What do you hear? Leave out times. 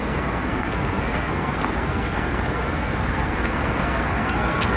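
Road traffic noise, a steady hum of vehicles on a street.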